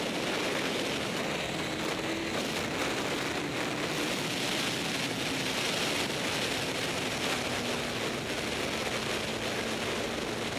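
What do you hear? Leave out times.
Honda CBR954RR's inline-four engine running hard, largely buried under wind rushing over the microphone.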